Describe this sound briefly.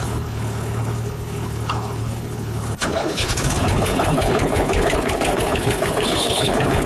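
Tractor engine sound.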